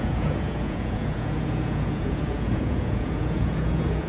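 Steady rumble and hiss of a cruise ship under way, with a faint low hum through the middle.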